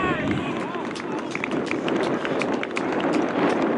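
Outdoor football-pitch sound with a steady rumble of wind on the microphone and distant players' shouts, including one loud shout right at the start.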